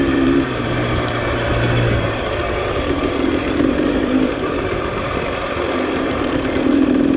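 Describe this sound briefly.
Dirt bike engine running under changing throttle, its revs rising and falling.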